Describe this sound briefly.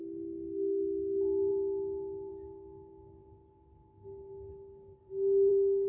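Tuned metal sound bars struck in turn, each giving a pure, tuning-fork-like tone that rings on and slowly fades.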